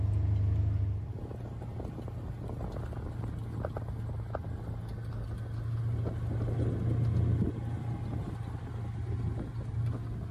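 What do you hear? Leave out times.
Steady low drone of a vehicle engine heard from inside the cab.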